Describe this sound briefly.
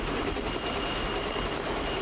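Miniature riding-railroad trains running on the track, with a steady engine and wheel noise throughout.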